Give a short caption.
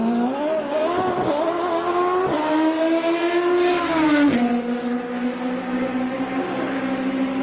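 Toyota TS030 Hybrid LMP1 prototype's 3.4-litre V8 accelerating through the gears, its pitch climbing in steps with drops at each upshift.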